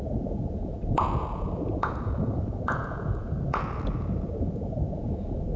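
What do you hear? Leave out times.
A series of short water-drop plops, nine at uneven intervals, each with a brief ringing tail, over a steady low rumble.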